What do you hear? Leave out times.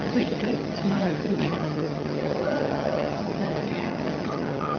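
Indistinct talk of several people nearby, no single voice in front, over a steady high hiss.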